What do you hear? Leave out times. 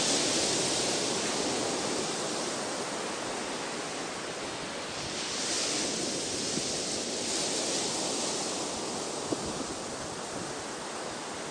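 Small waves breaking and washing up a sandy beach.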